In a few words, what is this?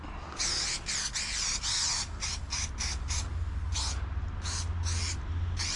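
spray can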